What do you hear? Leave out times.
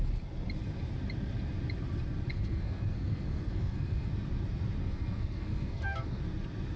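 Steady low road and tyre rumble inside an electric car's cabin while driving.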